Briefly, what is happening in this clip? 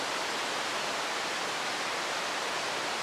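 Waterfall rushing steadily, an even hiss of falling water with no breaks or changes.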